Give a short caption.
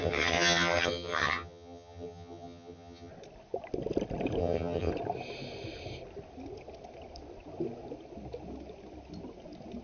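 Scuba regulator exhalation bubbles underwater, heard through a camera's waterproof housing.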